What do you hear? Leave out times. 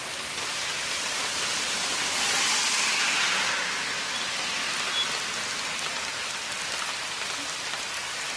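Heavy rain falling steadily on grass and wet ground, an even hiss of drops.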